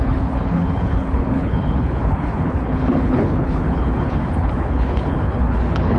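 Steady low rumble of road traffic on the highway overpass overhead, with the faint hum of an engine now and then.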